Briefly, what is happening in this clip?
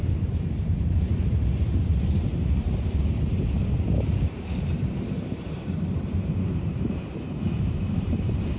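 Freight cars rolling past on a curve: a steady low rumble of steel wheels on rail, with wind buffeting the microphone and a faint high squeal now and then.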